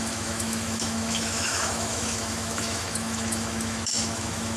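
Ground onion-tomato masala sizzling in oil in a black kadai as a spatula stirs it, with a few light clicks and one sharp clink about three and a half seconds in. This is the bhuna stage: the paste is being fried down with a little water until the oil separates.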